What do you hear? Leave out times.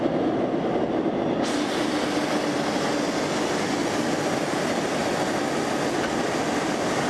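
Large automatic tool change CNC router running with a steady machine hum.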